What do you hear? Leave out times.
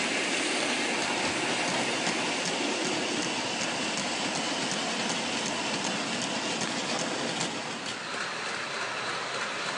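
Model railway train running past.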